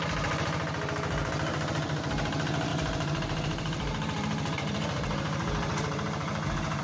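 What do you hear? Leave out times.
Single-cylinder diesel engine of a Quick G3000 Zeva two-wheel hand tractor running steadily under load as it pulls a plough through dry soil, with a fast, even knocking beat.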